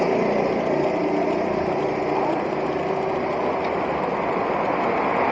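A motorcycle engine fading as the bike moves away, over a steady haze of road and traffic noise that grows louder again near the end.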